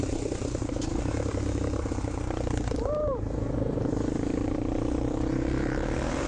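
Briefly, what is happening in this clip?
Honda 400EX quad's single-cylinder four-stroke engine running under load while riding, its pitch rising and falling as the throttle is worked.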